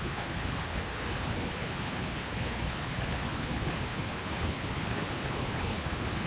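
Steady rush of a pump-fed artificial waterfall, with water cascading down a rock face into a pool.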